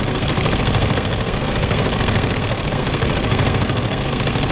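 PTR MP5-clone submachine gun firing one continuous fully automatic burst, a fast, even string of shots inside an indoor shooting range.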